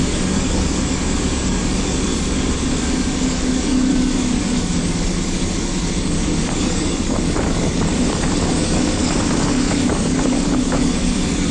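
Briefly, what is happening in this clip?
Steady engine drone and road noise heard from inside the cab of a large vehicle driving at speed.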